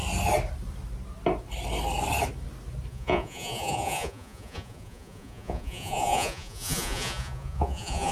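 Kitchen knife drawn through a thin sheet of rolled cracker dough onto a countertop: a series of faint scraping strokes, with a few sharp taps of the blade on the counter.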